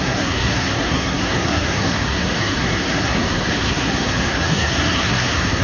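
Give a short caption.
Blast furnace cast house during tapping, with the tap hole open and flaming: a loud, steady roar and hiss.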